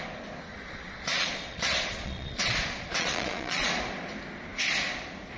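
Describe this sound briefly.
Hammer blows on a steel roof frame.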